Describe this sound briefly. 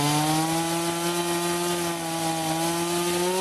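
Stihl MS 170 chainsaw's small two-stroke engine catching on the pull-cord and running at a steady fast idle on its starting setting.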